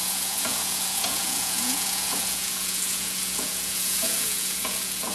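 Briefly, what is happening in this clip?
Shrimp and sliced vegetables sizzling as they stir-fry in a wide pan, stirred and turned with a wooden spatula. A couple of sharp knocks stand out.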